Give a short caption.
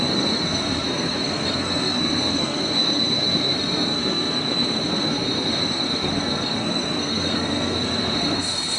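Straight line wire drawing machine running: steady mechanical noise of wire being drawn over guide rollers and the capstan drum.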